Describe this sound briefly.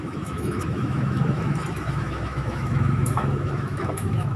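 Steady low rumble of background noise.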